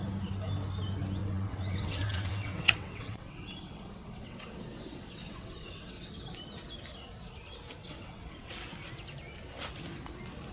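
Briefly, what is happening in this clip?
Birds calling at a lake.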